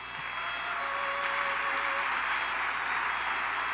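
Congregation applauding steadily, with a faint held note underneath.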